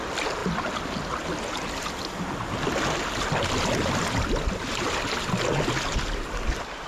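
River water rushing and splashing around a whitewater kayak, with paddle blades dipping and pulling through the water.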